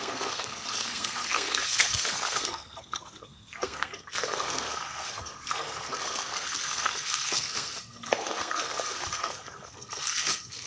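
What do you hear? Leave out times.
Shallow pond water splashing and sloshing in irregular bursts as a person wades knee-deep and works his hands in the water.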